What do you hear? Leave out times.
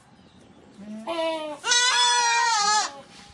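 Young goats (kids) bleating again and again, about ten calls in all, some overlapping.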